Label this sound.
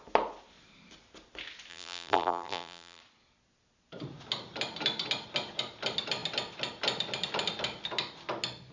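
chisel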